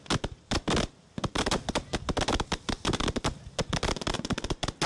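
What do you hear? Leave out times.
Fireworks display: a dense, rapid barrage of aerial shell bursts and crackling, the bangs following one another almost without pause, with a couple of brief lulls.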